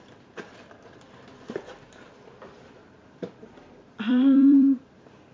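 A few faint clicks of small items being handled, then a woman's short, steady hum ('mmm') held for under a second near the end.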